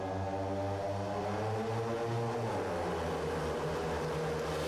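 Pack of speedway motorcycles, each with a 500 cc single-cylinder methanol engine, racing at high revs. Their engine note falls in pitch about halfway through as the bikes sweep past.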